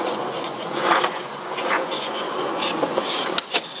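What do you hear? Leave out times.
Skateboard wheels rolling over a concrete skatepark, with sharp clacks of the board hitting the concrete at irregular intervals throughout.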